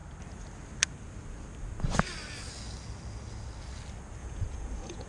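Fishing rod and baitcasting reel being handled over quiet outdoor ambience: one sharp click about half a second in, then a short swish a little past one and a half seconds in, fading within a second.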